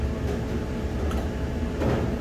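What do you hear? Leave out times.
Steady hum and hiss of kitchen background noise, with a few brief knocks or scrapes.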